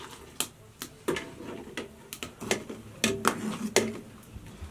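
Metal clinks and knocks of kitchen utensils: an aluminium lid handled over a cooking pot and a metal ladle tapping and scraping inside the pot, about eight sharp clinks at irregular intervals.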